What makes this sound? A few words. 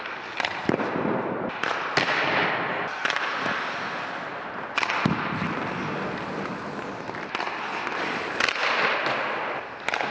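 hockey puck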